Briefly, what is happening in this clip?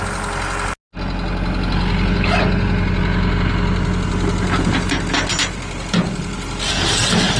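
Diesel flatbed tow truck's engine running at a steady idle while its tilted bed and winch are worked.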